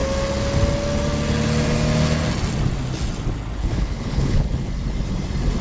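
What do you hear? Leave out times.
1924 Bullnose Morris Cowley's four-cylinder engine driving the open car along the road.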